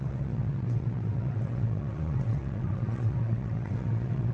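A steady low rumbling drone of background noise in a large hall, with no clear events on top.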